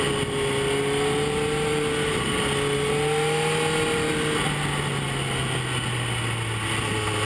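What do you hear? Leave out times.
Motorcycle engine pulling up a winding mountain road.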